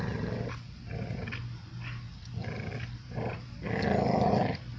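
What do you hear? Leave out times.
Puppies and a larger dog growling in rough play.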